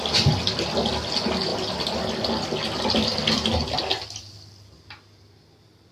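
Water running from a bathtub tap into the bath, cutting off suddenly about four seconds in, followed by a faint tick.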